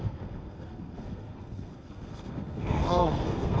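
Wind buffeting the camera microphone on an exposed snowy ridge, a steady low rumble that grows stronger in the second half.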